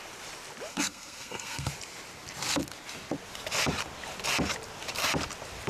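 Repeated chopping strikes on wood, about eight blows at uneven intervals of roughly three-quarters of a second.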